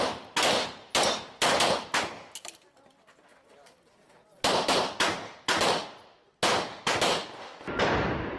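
Rapid pistol fire on a practical-shooting course: a quick string of about six shots, a pause of about two seconds, then another string of about eight shots. Each shot trails off in a short echo.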